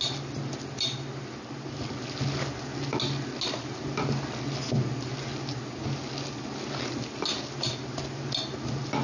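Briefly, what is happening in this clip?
A hand kneading and mixing coarse chana dal vadai batter in a steel bowl: a soft rustle of the batter with about ten sharp clicks against the metal, over a steady low hum.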